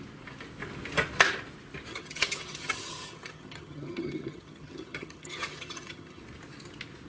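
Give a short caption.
Irregular clicks and knocks from the parts of a Samsung ML-1210 laser printer being handled and fitted into place during reassembly, a few of them louder than the rest.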